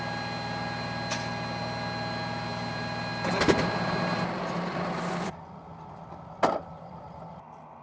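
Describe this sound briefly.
Inside an M109A6 Paladin howitzer's crew compartment: the vehicle's machinery hums steadily under repeated metallic clanks and knocks as 155mm rounds and the breech are worked.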